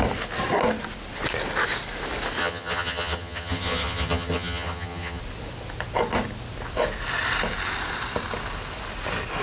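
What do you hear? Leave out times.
Handling noise from a model rocket being worked on a cutting mat: scattered light knocks and taps as the rocket body is turned and set down, with soft rustling and rubbing of gloved hands and paper towels in between.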